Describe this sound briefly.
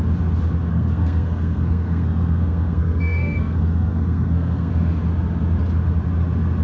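Elevator car travelling upward: a steady low hum from the lift machinery.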